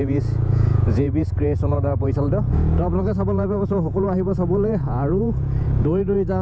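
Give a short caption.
A man talking continuously over the steady low hum of a motorcycle engine at low road speed.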